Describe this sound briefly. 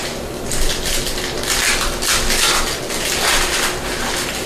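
Trading card packs and cards being handled: a run of short crinkling and rustling sounds from pack wrappers being torn open and cards sliding against each other, over a faint steady hum.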